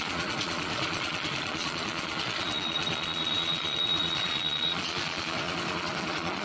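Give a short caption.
Portable concrete mixer with bucket hoist (dhalai machine) running steadily with a continuous engine hum while it mixes and lifts concrete to the roof.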